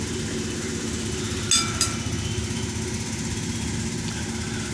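A steel serving spoon clinks sharply against a ceramic bowl twice in quick succession, a little under two seconds in, with a short ring. A steady low hum runs underneath.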